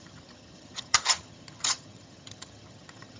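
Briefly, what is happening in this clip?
Witeden Mixup 3x3 puzzle cube turned by hand: short runs of sharp plastic clacks as its layers snap round.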